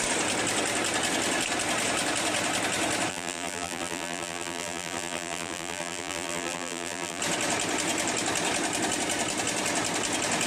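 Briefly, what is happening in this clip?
LSD-400B automatic high-speed paper bag making machine running at production speed: a fast, even mechanical clatter that stays steady throughout.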